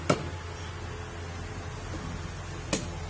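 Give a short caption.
Meat cleaver chopping goat meat on a wooden log chopping block: four sharp chops at uneven intervals, the last the loudest.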